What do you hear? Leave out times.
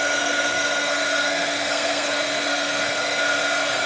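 Handheld embossing heat tool blowing hot air, its fan motor running with a steady whine, to melt gold embossing powder on stamped cardstock.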